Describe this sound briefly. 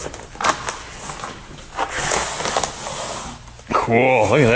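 A BedRug bed liner's tailgate panel being folded down and pressed flat onto the tailgate by hand: scattered rustles, scrapes and light knocks as the mat is handled and pushed against the adhesive strips.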